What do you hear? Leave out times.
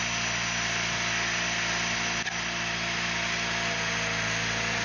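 Honda 4514 lawn tractor's liquid-cooled twin-cylinder engine running steadily as the tractor is driven off through deep snow.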